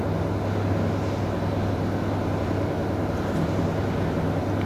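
Steady low hum with a hiss of background noise, no ticking or other events.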